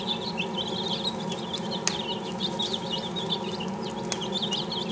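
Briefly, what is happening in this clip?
A brood of six-day-old chicks peeping continuously, many short high chirps overlapping, with a few sharp clicks and a steady low hum underneath.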